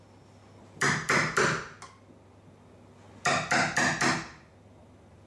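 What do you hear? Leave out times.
Hammer tapping a wood chisel into the edge of a timber door, scoring a groove along the pencil outline to rebate the latch's front plate.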